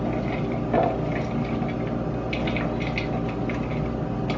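Chopped celery, red onion and leek tipped and scraped by hand from a ceramic bowl into a plastic food-processor bowl: a soft knock about a second in, then light rustling ticks as pieces drop in, and another small click near the end.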